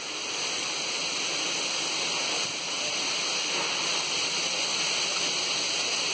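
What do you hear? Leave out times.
Cyclone-force wind blowing through coconut palms and buffeting the microphone in a loud, steady rush.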